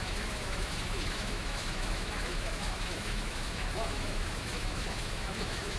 Taiyuan Rd., Datong Dist. - Heavy rain
Heavy rain
Sony PCM D50+ Soundman OKM II
19 June 2014, ~17:00